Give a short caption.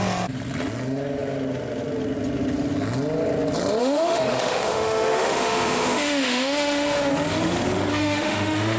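Toyota Cressida's 2JZ inline-six engine revving hard again and again through a burnout, the pitch climbing and dropping, over a hiss of spinning tyres.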